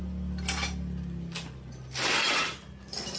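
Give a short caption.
Metal hand tools clinking and scraping against the parts of an old piston air compressor: scattered clanks with a few short, harsh scrapes.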